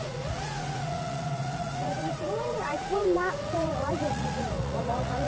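Electric motors and propellers of an FPV quadcopter heard from its onboard camera: several whining pitches rising and falling together as the throttle changes through the chase, over a low steady hum.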